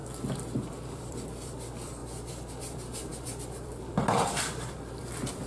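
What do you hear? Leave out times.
Metal baking pan clattering as raw chicken thighs in it are handled and turned.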